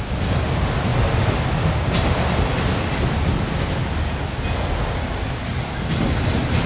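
Autorack freight cars rolling past: a steady rumble of steel wheels on rail, with a faint click or two as wheels cross the rail joints.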